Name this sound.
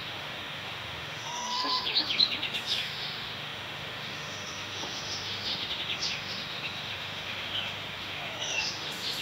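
bird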